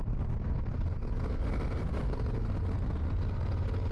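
Yamaha adventure motorcycle engine running steadily, with wind buffeting the microphone.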